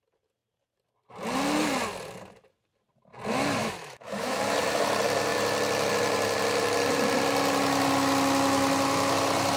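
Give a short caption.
Toastmaster electric fillet knife running in about eight separate bursts while slicing walleye fillets. Each burst rises in pitch as the motor spins up, hums while the blades saw through the fish, and drops away when the trigger is released.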